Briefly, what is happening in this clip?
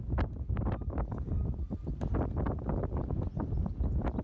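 A livestock lorry pulling away with a loud low rumble and scattered knocks.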